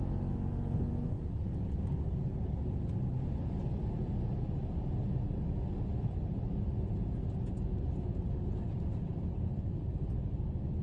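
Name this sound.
car engine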